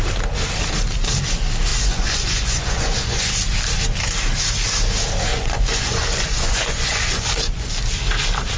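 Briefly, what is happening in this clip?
Crinkling and rubbing of a thin disposable examination glove as it is pulled on over the fingers and the gloved hands are rubbed together, with many small crackles and snaps throughout.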